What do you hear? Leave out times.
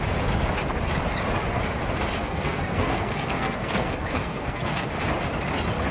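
Rake of empty narrow-gauge steel clay wagons rolling along the track with a small steam locomotive, a steady rumble with many clanks and clicks from the wheels on the rails. The loco has uncoupled and the wagons are running on by themselves in a fly shunt.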